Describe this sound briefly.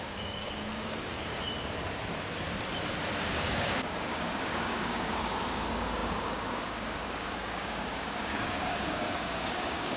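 Steady road-traffic noise from cars on the street by the level crossing.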